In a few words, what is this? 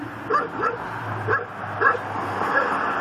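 dog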